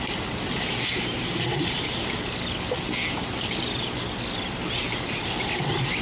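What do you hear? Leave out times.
Small birds chirping over a steady high-pitched hiss, with a few brief low rustles and crunches from an African elephant tearing up and chewing grass.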